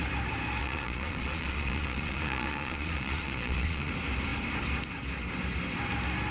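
Open-wheel race car's engine running hard at racing speed, heard from an onboard camera just behind it. The engine eases off briefly about five seconds in, then climbs in pitch as it accelerates again.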